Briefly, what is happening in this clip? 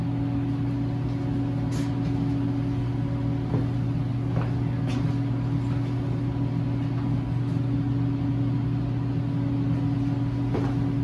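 Steady low machine hum running unchanged, with a few faint clicks and taps scattered through it.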